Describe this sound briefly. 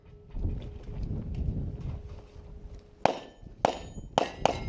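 Glock 34 9mm pistol firing a long string of quick shots in irregular groups, with steel plate targets ringing after hits.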